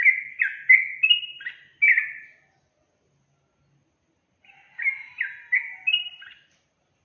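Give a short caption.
Yellow-vented bulbul (trucukan) singing.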